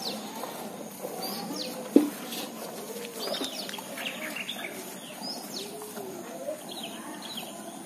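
Birds chirping and calling throughout, over faint squirts of milk into a steel pail from hand-milking a cow. One sharp knock sounds a little under two seconds in.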